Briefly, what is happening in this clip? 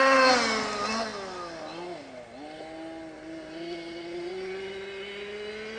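Losi 5ive-T RC truck's small two-stroke petrol engine run hard, its pitch rising and falling with the throttle as the truck accelerates and slows through turns.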